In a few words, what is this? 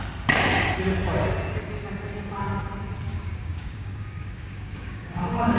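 badminton racket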